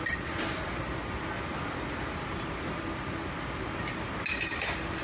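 Dishware clinking in a commercial kitchen over a steady background hum: one clink just after the start, then a quick run of clinks and clatter near the end.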